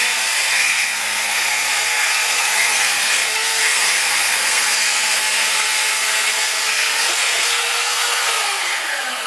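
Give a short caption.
Evolution track saw with a fine-tooth blade running and cutting through a board along its guide rail.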